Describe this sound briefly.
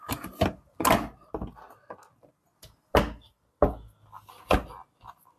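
uPVC casement window sash knocking and clunking against its frame and hinges while it is held and lined up in the opening: about eight uneven knocks, several of them loud.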